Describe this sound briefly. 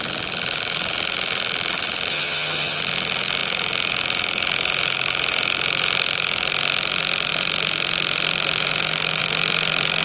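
Twin-cylinder model steam engine running steadily, with a continuous hiss over its mechanical running noise; the tone shifts abruptly a few times.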